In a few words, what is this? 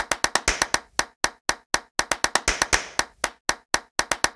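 clicks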